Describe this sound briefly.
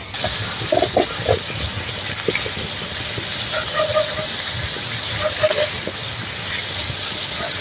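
Fish pieces frying in hot oil in a wok over a wood fire: a faint sizzle.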